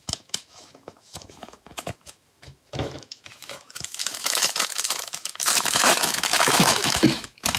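Foil wrapper of a Topps Chrome baseball card pack being torn open and crinkled, loudest near the end. It is preceded by faint light clicks of cards being handled.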